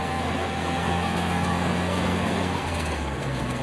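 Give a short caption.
Loud, steady drone and hum of the hydroelectric generating units in an underground power-station machine hall.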